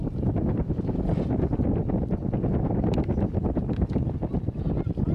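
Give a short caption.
Small gasoline engine of a motorized outrigger boat running steadily, mixed with wind on the microphone.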